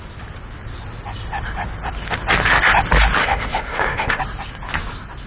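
A Pomeranian brushing against the camera and through leaves: scratchy rustling, with a sharp knock about two and a half seconds in as it bumps the microphone, and a few lighter clicks after.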